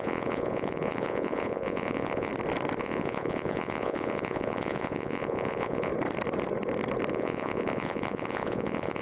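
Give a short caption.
Steady rush of wind and trail noise on a helmet-mounted action camera during a fast downhill mountain-bike descent, with constant small rattles and knocks from the GT Force Carbon bike as it rolls over rocky dirt.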